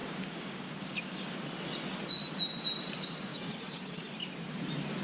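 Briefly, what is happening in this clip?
Small songbirds chirping and calling in short scattered notes.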